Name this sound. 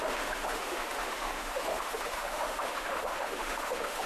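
stream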